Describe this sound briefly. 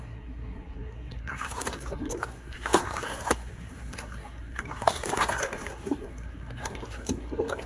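Shallow water in a plastic kiddie pool sloshing and splashing as a small dog and a person wade through it, in short, irregular bursts.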